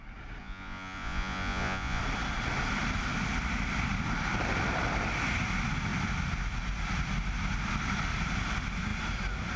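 Loud rushing wind of a wingsuit flight buffeting the flyer's camera microphone, building over the first two seconds as the flyer picks up speed after the exit, then holding steady.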